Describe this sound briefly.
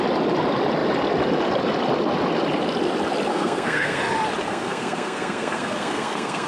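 A small rocky mountain brook running over boulders close at hand.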